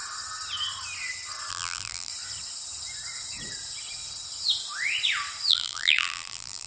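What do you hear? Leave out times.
Small DC hobby motor on a toy tractor running with a steady whir.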